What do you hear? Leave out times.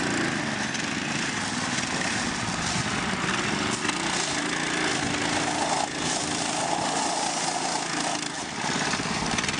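Mini bike engines running and revving up and down as the bikes ride around, with the tyres crunching over loose gravel.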